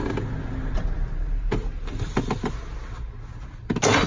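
A low steady hum with a few light clicks, ending in a sudden loud clunk: the EZ Lock wheelchair docking latch releasing after Release is tapped in its app.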